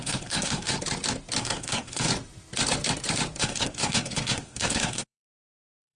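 Typewriter typing: a rapid run of mechanical keystrokes with a brief pause a little over two seconds in, then cutting off abruptly a little after five seconds.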